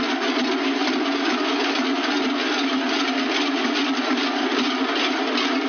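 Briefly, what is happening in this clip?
Many large cencerros (cowbells) strapped to the backs of a marching troupe of bell-wearers clang together with every step. They make one dense, steady, loud din.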